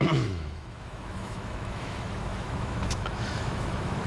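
A man clears his throat, a short sound falling in pitch, followed by a pause of steady low hum and hiss.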